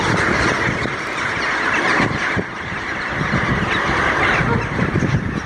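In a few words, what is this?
rook flock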